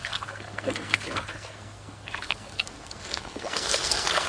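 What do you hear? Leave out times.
Hands and feet working through shallow, muddy water: sloshing, splashing and squelching of mud in many short strokes.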